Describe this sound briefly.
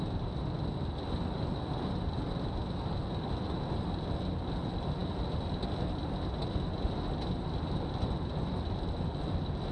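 Velomobile rolling fast on asphalt: a steady rush of tyre and wind noise through its shell, with a thin high whine running throughout and a few faint clicks.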